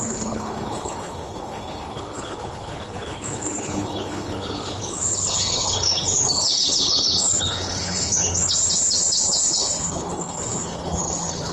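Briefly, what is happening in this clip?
Birds chirping and calling over a faint low hum.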